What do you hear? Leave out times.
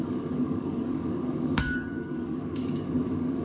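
Blacksmith's hammer striking hot steel on an anvil.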